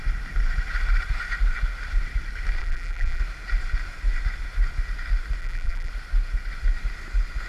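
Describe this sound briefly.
Skis sliding over groomed corduroy snow while towed up a drag lift.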